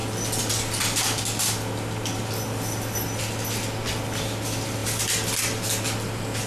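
RagaMuffin kittens scampering and pouncing on a hardwood floor: a few short, scratchy rustles of paws and claws, over a steady low hum.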